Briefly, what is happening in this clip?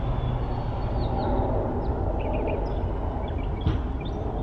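Mockingbird singing: a string of short, varied chirps and whistled phrases, each one a different pattern, over a steady low background rumble.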